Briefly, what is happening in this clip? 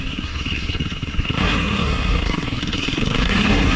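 Dirt bike engine revving up and down as it is ridden along a bumpy trail, its pitch climbing and falling again and again.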